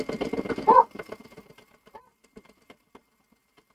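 Domestic sewing machine free-motion stitching: rapid needle strokes stop about a second in. A few faint clicks follow as the machine and hoop are handled.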